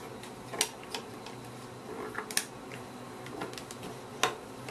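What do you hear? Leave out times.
Scattered light clicks and taps, about six at irregular intervals, as a wire tool and fingers work a small rubber drive belt onto a pulley in a Super 8 movie projector's plastic mechanism.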